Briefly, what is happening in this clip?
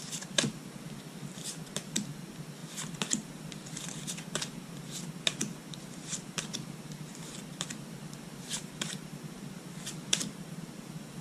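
Trading cards being flipped through by hand, each card slid off the front of the stack and tucked behind.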